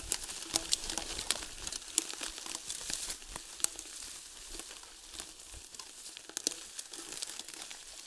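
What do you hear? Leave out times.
Mountain bike riding through forest undergrowth: the tyres rustle over fallen leaves and plants brush against the bike.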